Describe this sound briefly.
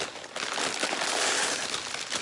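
Paper wrapping crinkling and rustling as it is pulled open by hand.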